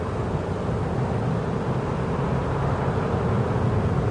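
Steady low rumble of distant vehicle traffic.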